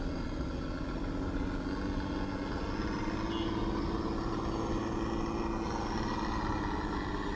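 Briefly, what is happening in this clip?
Electric motors and geared drivetrains of RC scale crawler trucks whining, the pitch slowly rising and falling with the throttle.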